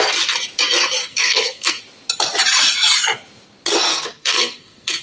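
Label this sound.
spoon stirring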